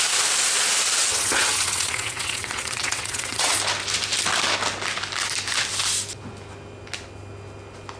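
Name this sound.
frying pan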